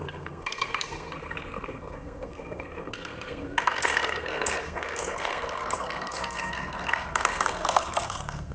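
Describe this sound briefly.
Three purple balls rolling down a carved wooden serpentine groove with a ringing rumble.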